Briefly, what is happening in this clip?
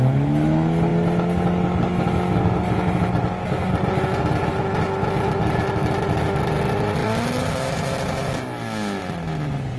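Mk1 Volkswagen Golf engine revved through its exhaust.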